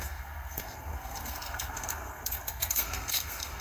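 Decorative-edge craft scissors snipping through a folded, glued-together book page in a series of short cuts, with the sharpest snip about three seconds in.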